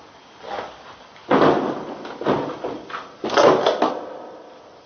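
Several knocks and rustles with short gaps between them, the loudest about one and a half seconds in and another about three and a half seconds in, each fading quickly.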